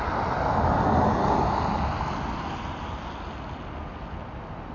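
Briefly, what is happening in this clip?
A road vehicle passing by.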